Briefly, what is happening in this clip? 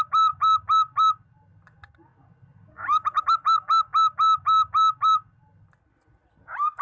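Female zebra dove (perkutut) calling to a male.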